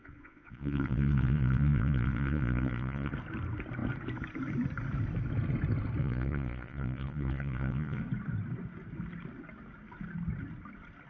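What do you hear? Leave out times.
Scuba diver breathing underwater through a regulator.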